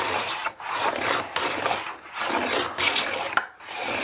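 Metal hand plane cutting along a wooden board in repeated strokes of about a second each, with short breaks between them. The blade bites unevenly, hit and miss, as it rides over the ridges left by the scrub and hogging planes while the surface is brought back to flat.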